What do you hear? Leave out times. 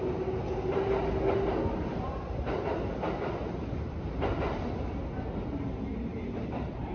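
Kintetsu electric train running into an underground station platform: a steady rumble with wheels clattering over the rails, echoing off the platform walls.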